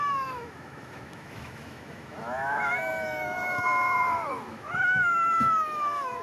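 A kitten meowing: three long meows, the first already under way, each falling in pitch at its end.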